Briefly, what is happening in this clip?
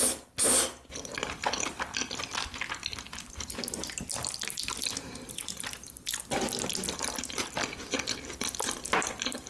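Close-miked wet eating sounds.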